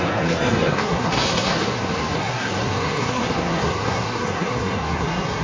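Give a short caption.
MTR Kwun Tong Line C-train at an underground station platform: a steady hum and rumble.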